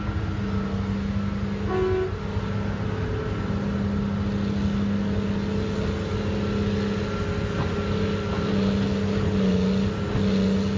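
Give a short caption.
Diesel engine of a Liebherr 952 hydraulic excavator running steadily under working load while it digs and loads a dump truck.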